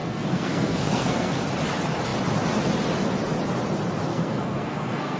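Steady rushing of sea waves and wind.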